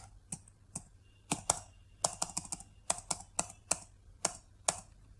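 Computer keyboard being typed on: about fifteen separate key clicks at an uneven pace, with a quick run of taps a little past two seconds in.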